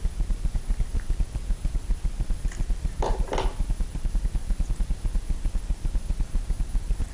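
A steady low throbbing hum, pulsing evenly several times a second, with two brief sharp clicks about three seconds in as the small 3D-printed plastic socket parts and wires are handled.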